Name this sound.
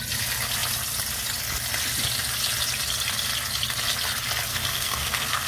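frying oil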